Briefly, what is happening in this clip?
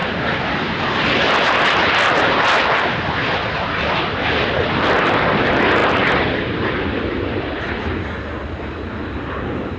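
AV-8B Harrier II's Rolls-Royce Pegasus turbofan at high thrust as the jet lifts off and climbs away.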